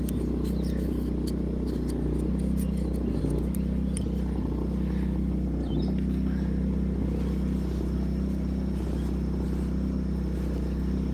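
Small portable generator engine running steadily under load, an even low hum that holds its pitch.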